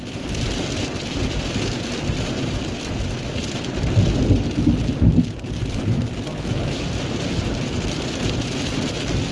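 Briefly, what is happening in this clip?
Heavy rain and wind beating steadily on a car, heard from inside the cabin during a severe thunderstorm.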